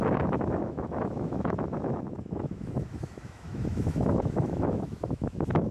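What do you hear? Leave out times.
Wind buffeting a mobile phone's microphone in uneven gusts, a low rumbling noise that swells and drops.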